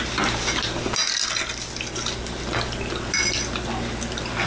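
Metal forks clinking and scraping against dinner plates in a few separate light knocks. One clink, a little past the middle, rings briefly.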